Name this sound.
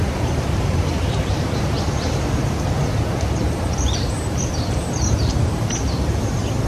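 small bird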